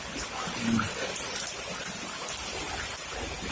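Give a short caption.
Heavy rain pouring steadily onto wet, flooded paving, with scattered individual drops ticking close by.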